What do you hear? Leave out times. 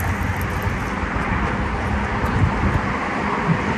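Steady low rumble with wind noise on an open fishing boat.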